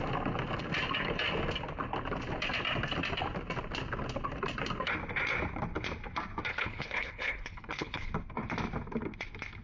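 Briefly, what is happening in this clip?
Small balls rolling and clattering down the spiral tracks and chutes of a corrugated-cardboard marble run.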